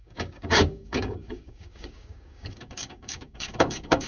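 A single clunk of metal parts being handled about a second in, then short metallic clicks several times a second near the end: a ratchet spanner tightening the nut on the steel gearbox strap that clamps the new urethane bush.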